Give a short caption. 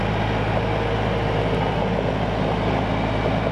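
TYM T574 tractor's diesel engine running steadily.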